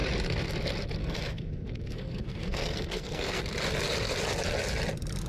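Steady rushing noise with heavy, gusty wind buffeting on the microphone, the rush swelling louder around the middle.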